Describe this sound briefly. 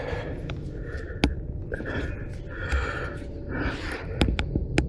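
A person breathing hard in short, repeated gasps, with a few sharp clicks in between.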